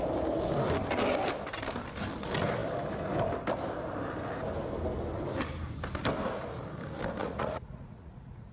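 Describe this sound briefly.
Skateboard wheels rolling on asphalt, with sharp clacks of the board being popped and landing scattered through.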